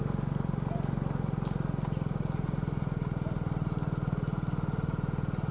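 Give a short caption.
Hooves of young bulls running on a dirt lane as men lead them on ropes, over a steady low hum.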